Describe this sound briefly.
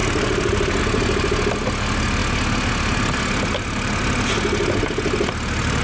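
BMW N52B30 3.0-litre inline-six idling with its oil filler cap open, and a steady hiss of air drawn into the filler neck by the crankcase vacuum from the crankcase ventilation (KGE). A few sharp clicks and knocks from handling the cap.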